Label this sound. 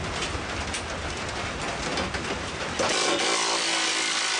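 spray can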